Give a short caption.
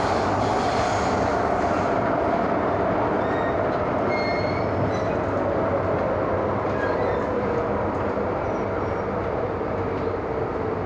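MTR M-Train subway car running through a tunnel, heard from inside the car.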